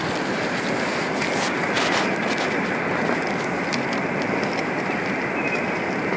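Distant train approaching along the railway line: a steady, even noise, with a few faint clicks scattered through it.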